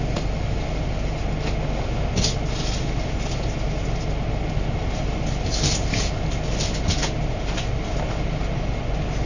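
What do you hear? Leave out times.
Inside the cabin of a GAZ-A64R42 Next minibus standing still: a steady low engine rumble at idle.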